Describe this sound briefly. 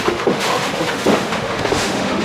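Gloved hands pushing and spreading a mass of syrup-coated puffed-grain oranda snack on a plastic-wrapped metal tray. It makes a dense, crackly rustle with a few louder knocks.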